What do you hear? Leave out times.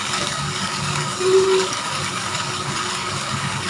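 Steady cooking noise from a wok of tomato and egg stir-fry on a gas stove.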